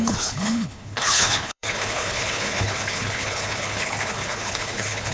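Thick onion-tomato masala paste frying and sizzling in a metal kadai, stirred with a slotted metal spoon, as the masala with boiled eggs and potatoes is sautéed. After a brief break about two seconds in, the sizzle goes on as a steady hiss.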